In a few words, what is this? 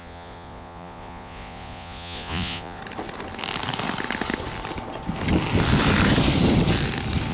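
skis on snow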